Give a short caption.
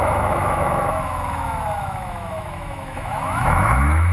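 Model airplane's motor and propeller heard from the onboard camera: a steady drone whose pitch steps up and down with the throttle.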